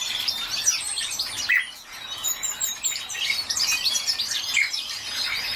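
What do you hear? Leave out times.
European bee-eaters calling: steady overlapping twittering.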